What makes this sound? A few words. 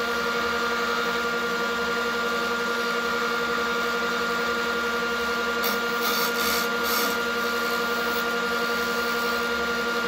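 wood lathe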